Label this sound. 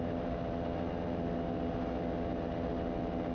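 paramotor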